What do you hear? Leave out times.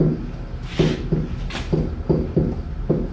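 A pen writing on an interactive whiteboard.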